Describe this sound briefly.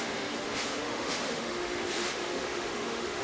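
MAZ-103.485 city bus heard from inside the passenger cabin while driving: a steady engine and drivetrain hum.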